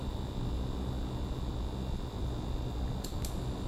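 Steady background noise: a low hum under an even hiss with a faint high whine, and two faint clicks about three and a quarter seconds in.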